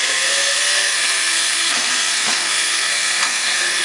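Standing Soviet L-class steam locomotive venting steam in a steady, loud hiss, with a few faint clicks.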